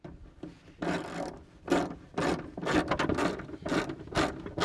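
Socket ratchet wrench turning a screw in a small aircraft's fairing: repeated ratcheting strokes about two a second, louder from about a second in.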